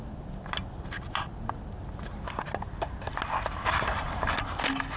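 A string of short, sharp clicks and snaps at irregular intervals, a couple about half a second in and then more and more often toward the end.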